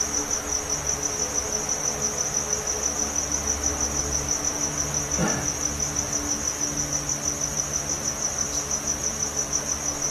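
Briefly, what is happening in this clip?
Crickets chirping in a steady, high-pitched pulsing trill, over a faint low hum, with a soft knock or two.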